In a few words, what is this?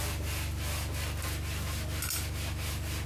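hum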